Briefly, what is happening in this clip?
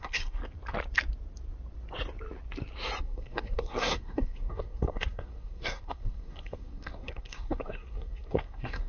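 Close-miked biting and chewing of a soft glazed bread bun: irregular wet mouth clicks and short crunches, with no pause.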